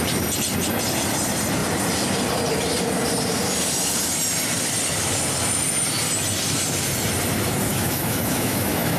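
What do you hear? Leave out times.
Double-stack intermodal well cars rolling past: steady rumble and clatter of steel wheels on the rails, with thin high-pitched wheel squeals coming and going.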